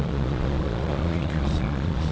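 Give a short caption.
A steady low hum with a rumble beneath it, unchanging throughout.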